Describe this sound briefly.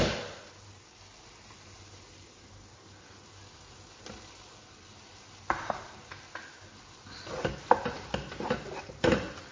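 Sliced mushrooms and tomatoes sizzling in a nonstick frying pan as a spatula stirs and scrapes through them, with irregular knocks of the spatula against the pan.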